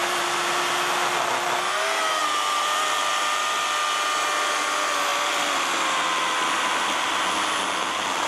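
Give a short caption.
Corded Oregon CS1500 self-sharpening electric chainsaw running with a steady high whine while cutting a log.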